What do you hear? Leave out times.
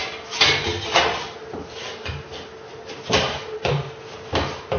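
Thin aluminium aircraft nose rib being bent straight by hand with a wooden lever tool on a workbench.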